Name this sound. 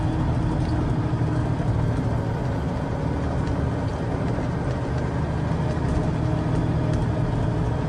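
truck engine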